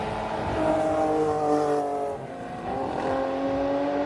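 Race car engines at speed on the circuit: one engine note held for about two seconds, a brief dip, then another car's engine note slowly rising in pitch as it accelerates.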